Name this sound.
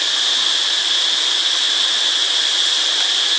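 hiss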